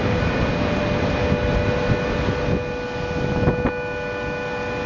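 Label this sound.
warning siren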